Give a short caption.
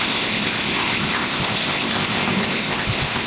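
H0-scale model freight train of covered goods wagons rolling along the track.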